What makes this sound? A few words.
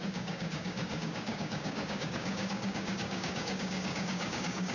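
steam train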